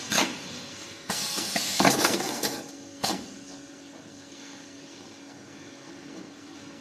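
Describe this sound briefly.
A CNC wire bending machine working steel wire.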